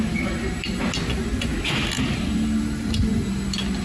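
A few separate clicks from a socket torque wrench as the rocker cover bolts on a Kawasaki FS481V V-twin are tightened to 61 inch-pounds, over a steady low hum.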